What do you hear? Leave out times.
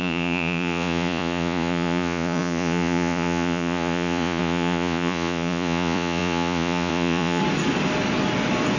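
Steady hum of a Kolkata Metro train standing at the station platform.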